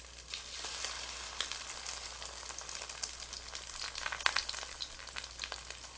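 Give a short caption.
Egg-battered mushroom slices frying in shallow oil: a steady sizzle with crackling that swells louder a few times, with a few sharp clicks.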